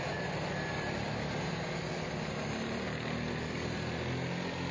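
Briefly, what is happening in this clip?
Two youth ATVs racing on a dirt oval, their engines running hard, with the engine pitch rising and falling as they work around the track.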